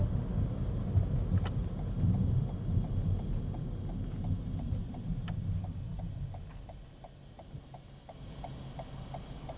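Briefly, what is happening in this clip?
Inside the cabin of a 2019 Toyota Corolla Hatchback, the road and engine rumble fades away as the car slows almost to a stop.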